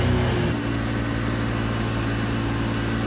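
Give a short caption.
Twin-turbo 4.1-litre VR38-based V6 running loud.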